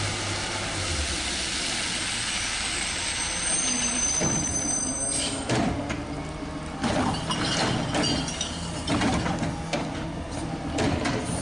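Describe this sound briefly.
Compressed-natural-gas-powered Autocar ACX garbage truck with a McNeilus Meridian front-loader body and Curotto-Can arm, its engine running as it works along the street.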